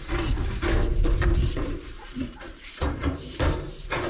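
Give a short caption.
Plastic drain fittings being worked onto the outlet of a stainless steel sink: repeated small clicks, knocks and rubbing of plastic against metal, with a few louder knocks. A faint low steady tone comes and goes underneath.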